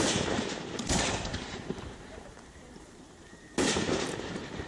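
Aerial firework shells bursting: three loud bangs, the first two about a second apart and the third near the end, each followed by a fading echo.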